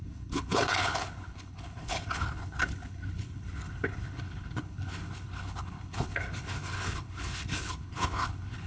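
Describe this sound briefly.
Sponges loaded with cleaning paste and Comet powder being squeezed and crushed by hand, giving irregular wet crunches and crackles.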